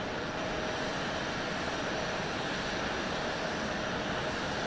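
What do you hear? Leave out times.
Jet engines of a Boeing 777-300ER, its GE90-115B turbofans, running as the airliner lands and rolls out.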